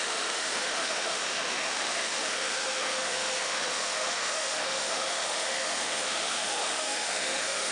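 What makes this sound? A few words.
RC truck engine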